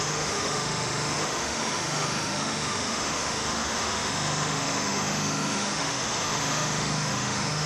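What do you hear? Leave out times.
Small engine of a propane-powered floor burnisher running steadily as its spinning pad is pushed over a tile floor.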